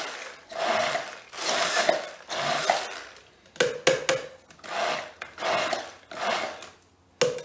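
Handheld stick blender running in short bursts, about one a second, blending basil pesto in a tall beaker until it is smooth.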